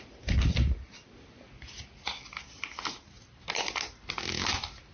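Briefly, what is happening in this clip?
Small paper powder sachets crinkling and being flicked as their powder is shaken out, in short bursts of crackling and clicks.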